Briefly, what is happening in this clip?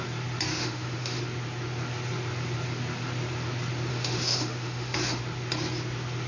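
A metal spoon stirring and scraping a mashed-potato spice filling around a kadhai, with a dozen or so scattered sharp clinks of the spoon against the pan over a steady low hum.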